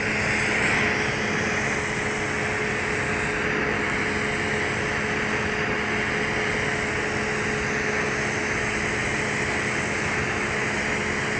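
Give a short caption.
TIG welding arc at about 140 amps running a cap bead on Monel 400 (nickel-copper alloy) pipe: a steady hiss with a faint hum under it.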